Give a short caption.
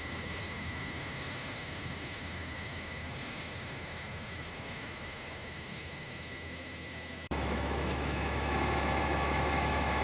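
Wood lathe running with a wood-and-resin disc spinning, a hand-held pad pressed against the turning face giving a steady hiss.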